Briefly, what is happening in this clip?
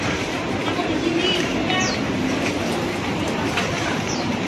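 Busy street market ambience: passers-by's voices over a steady hum of street noise.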